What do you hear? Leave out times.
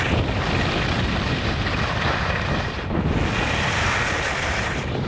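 Wind buffeting the microphone of a skier's camera during a fast descent, mixed with the hiss and scrape of skis on groomed snow.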